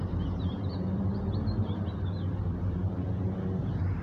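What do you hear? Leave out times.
Outdoor ambience of a steady low traffic rumble.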